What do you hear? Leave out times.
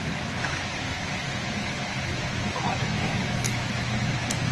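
Steady low hum and hiss of background room noise.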